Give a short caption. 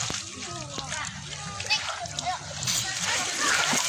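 Children splashing and swimming in a swimming pool, with children's voices calling and chattering over the splashing throughout.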